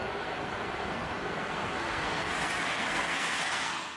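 Boeing 747 jet engines rushing as the airliner touches down on the runway, a steady roar of noise that swells and brightens about two and a half seconds in, then fades out quickly near the end.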